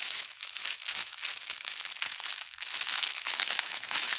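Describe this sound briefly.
Clear plastic packaging crinkling continuously as a child opens the bag and handles the pink ballet leotard inside it.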